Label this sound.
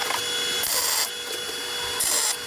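arc welder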